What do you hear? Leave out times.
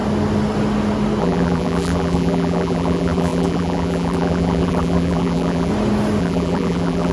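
Steady mechanical hum with one constant low tone and a fainter higher one over an even hiss, unchanging throughout.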